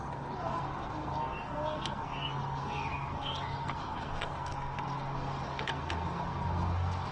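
Scattered sharp clicks of metal parts being handled at a motorcycle's handlebar lever assembly, with small birds chirping and a steady low hum behind. The hum grows a little louder near the end.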